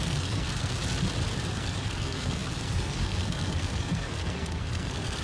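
Rain hitting a car's windshield and roof over the steady low rumble of the car driving on a wet road, heard from inside the cabin.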